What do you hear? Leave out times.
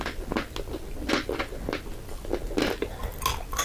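Chalk bars being bitten and chewed: dense, crisp crunching bite after bite.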